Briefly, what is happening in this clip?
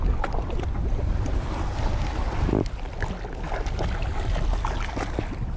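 Wind buffeting the microphone over rough water, with water splashing and slapping against the side of a small fishing boat as a sailfish thrashes at the surface. Scattered knocks and splashes run throughout.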